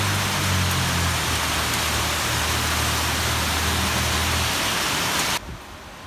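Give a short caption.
Steady rain falling, an even hiss, with a low steady hum beneath it for most of the time.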